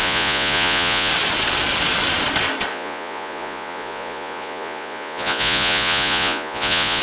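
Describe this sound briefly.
Electric arc welding on a wood-stove door: the arc's loud, steady crackling hiss.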